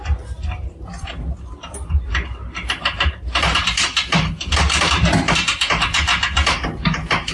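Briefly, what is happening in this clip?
Many mice scrabbling and climbing on wire mesh and glass.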